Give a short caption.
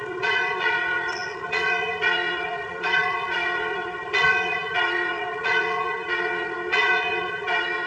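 Two swinging church bells ringing a partial peal.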